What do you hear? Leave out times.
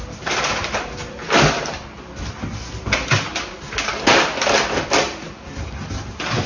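Kraft paper pouches of peanuts being handled and packed into a cardboard carton: irregular crinkling and rustling of the paper with soft knocks against the cardboard.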